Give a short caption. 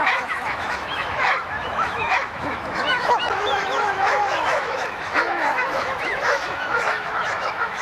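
Dogs barking and yelping excitedly, many calls overlapping without a break.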